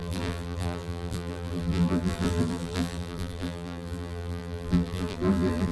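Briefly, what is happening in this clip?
Caterpillar excavator's diesel engine running steadily.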